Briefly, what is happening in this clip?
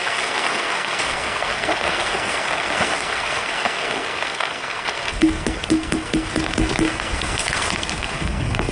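Heavy rain falling steadily.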